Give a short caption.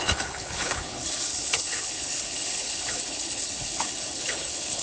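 Food frying in pans on a Coleman propane camp stove.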